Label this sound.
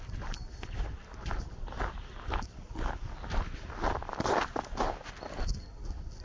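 footsteps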